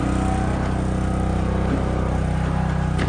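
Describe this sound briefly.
Tractor-driven firewood processor running steadily.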